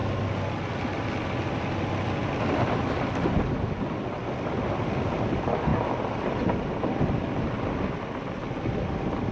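Vehicle driving off-road over rough dirt and gravel: tyres crunching, with a steady rumble and scattered irregular knocks and jolts.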